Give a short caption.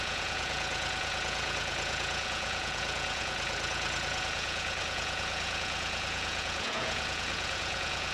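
Farm tractor engine running steadily.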